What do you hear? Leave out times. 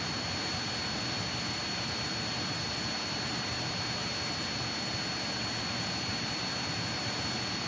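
Steady drone of a Cessna 172 Skyhawk's piston engine and propeller in level cruise, with the rush of airflow and a thin, steady high-pitched tone over it.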